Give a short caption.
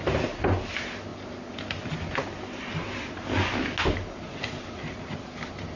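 Hands working a metal jubilee clip (worm-drive hose clamp) on a corrugated plastic washing-machine drain hose while loosening it: scattered small clicks and rustles.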